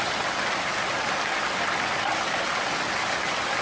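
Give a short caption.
Rain falling steadily, a dense even hiss of drops.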